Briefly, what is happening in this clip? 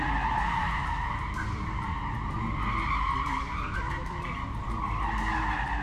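Nissan GT-R R35 Nismo's twin-turbo V6 revving up and down through a tight cone course, its tyres squealing on concrete in long spells through the turns, with brief breaks between them.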